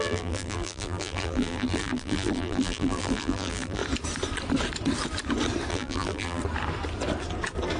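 A held, horn-like chord that cuts off under half a second in. Then close-up eating sounds: chewing and a hand squishing and mixing rice into oily mutton curry, a steady run of small wet clicks and smacks.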